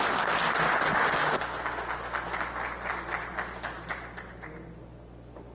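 Audience applauding: dense clapping for about a second and a half, then dropping off sharply to scattered claps that die away near the end.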